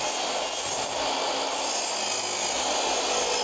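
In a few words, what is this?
mitre saw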